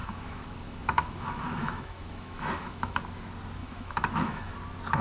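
Computer mouse clicks in small clusters, some in quick pairs like double-clicks, about once a second, over a steady low electrical hum.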